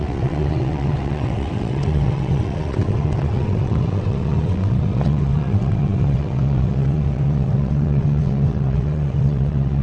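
Steady low engine hum of motor traffic, running evenly with no clear rise or fall, under a faint outdoor background.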